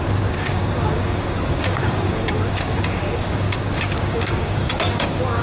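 Metal bimini top bow tubes clicking and knocking together as they are handled and slid into place: a scattered series of sharp clicks, the loudest about four and a half seconds in, over a steady low hum.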